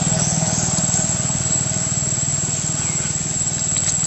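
A motor vehicle engine running with a fast, even pulse, fading steadily.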